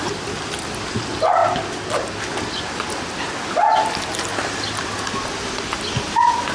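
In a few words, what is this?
dog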